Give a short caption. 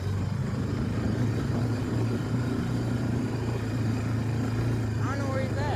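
Four-wheeler (ATV) engine running steadily while riding.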